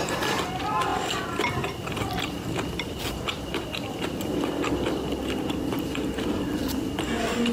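A person chewing braised pig intestine with the mouth, making many small wet clicks and smacks.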